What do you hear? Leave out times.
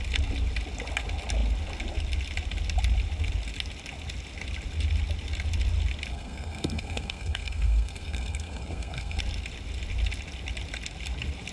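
Underwater sound heard through a GoPro's waterproof housing. A steady low rumble of moving water runs under a hiss, with scattered sharp clicks and crackles, two of them louder than the rest.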